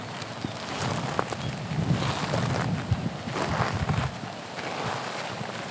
Unnamed Road, Prestatyn, UK - Gronant Beach Walking Meditation
Kinh Hanh (walking meditation) eastwards, towards the lighthouse, along the sand and gravel beach path. Recorded on a Tascam DR-40 using the on-board microphones as a coincident pair with windshield. Low-cut at 100Hz to reduce wind and handling noise.
8 August